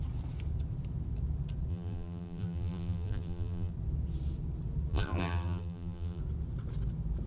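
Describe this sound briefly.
Light metallic clicks and clinks from handling small valve keepers and a valve spring compressor on a cylinder head.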